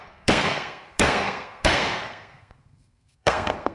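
Steel claw hammer striking a spring-loaded metal tool held against a glued walnut-and-maple block. There are four hard blows, each ringing briefly, with a longer pause before the last. The glue joint does not crack.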